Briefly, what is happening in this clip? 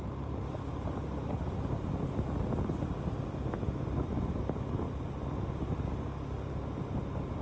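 Motorcycle running steadily at road speed, heard from the rider's seat as engine hum mixed with wind and road noise.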